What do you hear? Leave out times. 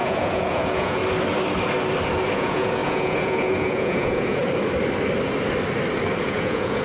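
Three-rail O gauge model freight trains running on the layout's track.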